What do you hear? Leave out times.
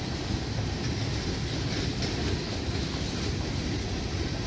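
Loaded freight cars of a manifest train rolling past: a steady rumble of steel wheels on the rails with clicking and clacking from the wheels and trucks.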